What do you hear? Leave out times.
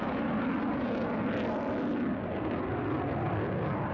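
F-22 Raptor's twin F119 turbofan engines, a loud continuous jet roar as the fighter flies its display.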